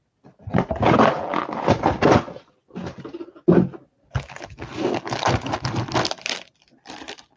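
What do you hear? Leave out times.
Cardboard blaster boxes of trading cards being torn open and handled: irregular bursts of tearing, crinkling and crunching, with short pauses and a few sharper rips.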